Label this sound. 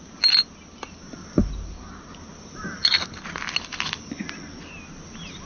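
spoon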